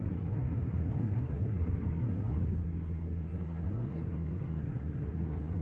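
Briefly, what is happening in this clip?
Steady road noise inside a car cruising on a highway: a low rumble of tyres and engine that holds at much the same level throughout.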